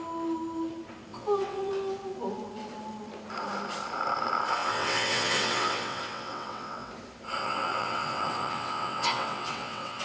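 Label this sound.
human voice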